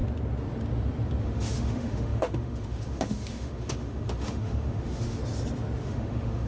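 A few sharp clicks and knocks, with brief rustles, from handling the fan motor and its parts, over a steady low hum; the loudest click comes about two and a half seconds in.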